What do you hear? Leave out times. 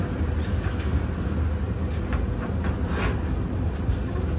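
Sheet-metal clothes-dryer drum being lifted and shifted by hand: scattered knocks and clicks.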